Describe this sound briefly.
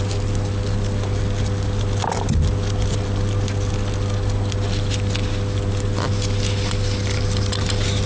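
Rabbits munching fodder: irregular crisp crunching and rustling clicks from their chewing and from the feed being moved, over a steady low hum.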